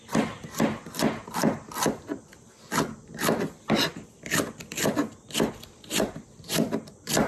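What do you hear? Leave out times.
Kitchen knife slicing pimenta de cheiro peppers on a plastic cutting board.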